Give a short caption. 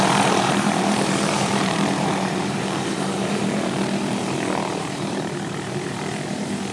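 Small helicopter's engine and rotor running with a steady hum, slowly fading as it moves off low and away.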